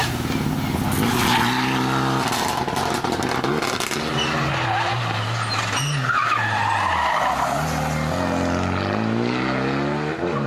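Renault Mégane RS rally car's turbocharged four-cylinder engine driven hard, its note rising and falling through gear changes, dipping low about halfway through and climbing again near the end.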